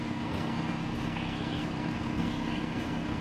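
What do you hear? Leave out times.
Kubota diesel garden tractor engine running steadily under load as it drags a weight sled down a dirt pulling track.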